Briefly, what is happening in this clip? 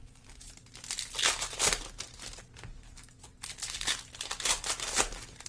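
Trading card packs being torn open and their cards handled.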